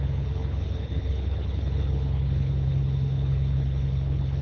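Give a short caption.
Car ferry's engine running steadily while underway, a low drone with a hum that wavers in strength.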